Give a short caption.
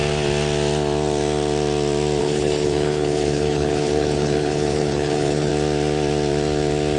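A walk-behind motor tiller (motoblock) runs under load while its tines churn the soil.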